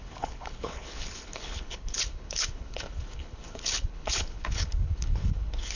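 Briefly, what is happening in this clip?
Knife whittling a wooden pole.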